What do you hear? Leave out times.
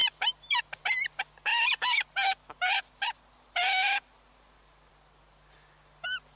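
Golden eagles calling.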